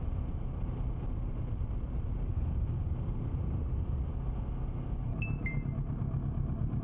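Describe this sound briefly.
Kawasaki Ninja 650's parallel-twin engine running at a steady pace, a continuous low rumble.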